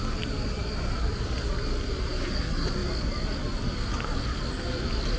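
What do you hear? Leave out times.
Insects trilling steadily in a high, even band, over a low background rumble.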